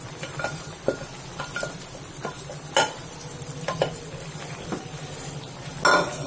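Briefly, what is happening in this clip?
Grated carrots being scraped out of a steel bowl into a kadhai of hot thickened milk, with scattered metal-on-metal clinks and taps of the bowl against the pan over a low steady hum.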